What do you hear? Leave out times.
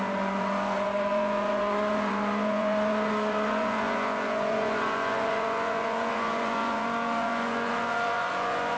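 Ferrari 360 Modena Spider's 3.6-litre V8, fitted with a Supersprint exhaust, running loud under load on a chassis dynamometer.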